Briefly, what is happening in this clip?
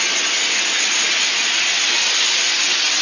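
Steam hissing steadily from the Victorian Railways Y-class steam locomotive Y112.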